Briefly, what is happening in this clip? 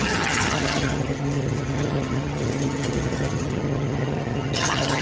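Water poured in a stream into a metal saucepan, splashing on the bottom of the pan. There are two pours.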